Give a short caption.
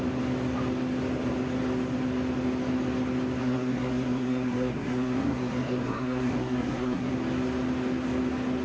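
KRD diesel commuter train heard from inside the carriage as it rolls slowly into a station: a steady engine hum with a few fixed tones over the low rumble of the running gear on the track.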